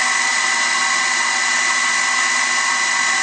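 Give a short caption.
Hafco AL250G metal lathe turning down a mild steel bar with a carbide tool under coolant: steady machine running with a high whine.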